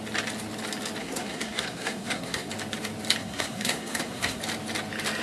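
Small 3D-printed plastic scissor lift being folded closed by hand: faint, irregular light clicks and ticks of the plastic arms and plates moving against each other, over a steady low electrical hum.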